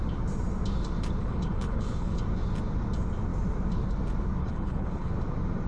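Road traffic heard from inside a car waiting at a light: a steady low rumble of cross traffic driving past on wet pavement, with scattered light ticks.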